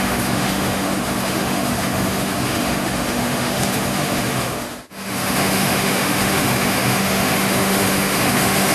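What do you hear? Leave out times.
Chicken adobo in a thick ketchup-based sauce simmering and bubbling in a frying pan, over a steady low hum.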